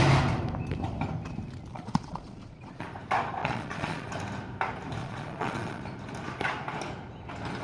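A corrugated steel roofing sheet being pushed up and slid across a metal carport frame: a loud sheet-metal rattle at the start, then a run of knocks, clanks and scrapes as the panel is worked into place.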